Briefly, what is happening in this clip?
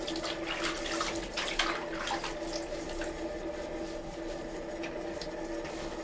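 Water running from a shower hose into a plastic basin, with irregular splashing and sloshing as hands scrub a wet dog in the water. A steady hum sounds throughout.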